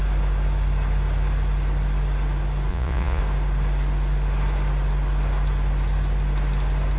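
A steady low hum with no other sound over it.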